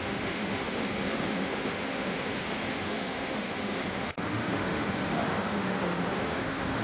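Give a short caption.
Niigata HN63D horizontal machining center running: a steady mechanical hum with a thin high whine and a few light clicks as the spindle head moves.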